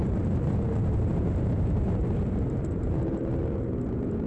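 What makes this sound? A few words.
scooter engine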